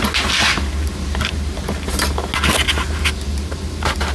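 Light handling noises from hands on a model aircraft wing: soft rustles and small taps, with one sharp click about two and a half seconds in, over a low steady hum.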